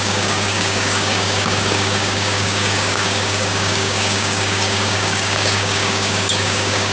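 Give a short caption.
A steady low electrical hum, with a few faint, isolated clicks and taps from small pieces of coral rubble and toothpicks being handled on a table.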